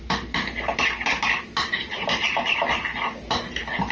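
Spoon clicking and scraping against a glass bowl while stirring a thick, dip-like mixture: light, irregular clicks, about three a second.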